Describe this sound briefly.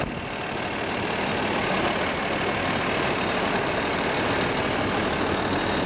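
Diesel engine of a 2009 Sterling Acterra medium-duty truck idling steadily.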